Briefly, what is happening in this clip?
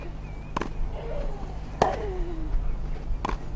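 Tennis rally on a grass court.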